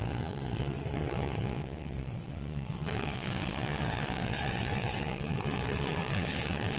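Steady rumble of road traffic passing over a bridge, with a brief click about three seconds in.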